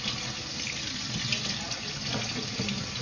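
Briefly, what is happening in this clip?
Hands squeezing and turning pork neck in a liquid soy-sauce marinade in a plastic tub: wet squelching and sloshing, with scattered light clicks.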